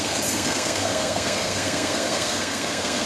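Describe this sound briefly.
Norfolk Southern freight train's cars rolling past a grade crossing: a steady, loud noise of steel wheels on rail.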